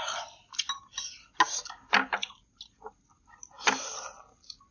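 A metal spoon clinks and scrapes against a ceramic noodle bowl, with chopsticks tapping, in a series of sharp clicks. There is a slurp of noodles at the start, and a longer, louder slurp about four seconds in.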